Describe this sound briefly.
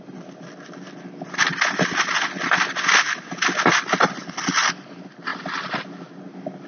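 Wrapping paper crinkling and rustling as an item is unwrapped by hand.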